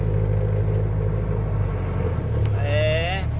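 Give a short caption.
Mercedes-Benz 608 light truck's diesel engine running steadily while driving, heard from inside the cab.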